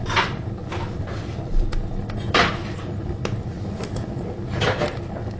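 Wire whisk scraping and clicking in a plastic bowl, mixing gram flour with water into batter: three louder scrapes about two seconds apart, with light clicks between.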